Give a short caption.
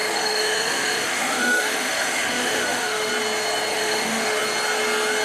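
Black+Decker Powerseries+ 16V MAX cordless stick vacuum running over carpet.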